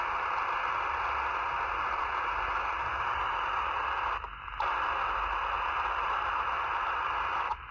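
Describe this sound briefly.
Static hiss from a Racal 25 VHF handheld radio's speaker, with the squelch open on a channel.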